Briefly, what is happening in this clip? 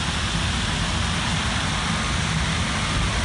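Water spilling over the low ledges of a tiered fountain in a steady, even rush, with a low rumble underneath.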